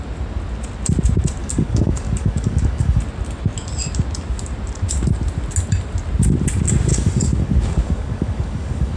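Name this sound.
spoon and bowl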